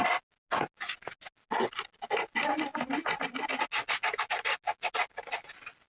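Handling noise of a wooden miter gauge being fitted onto a disc sander's table: irregular light knocks and clicks, with a denser run of scraping and rubbing in the middle.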